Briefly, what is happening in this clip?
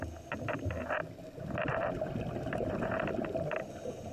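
A scuba diver breathing through his regulator, heard underwater.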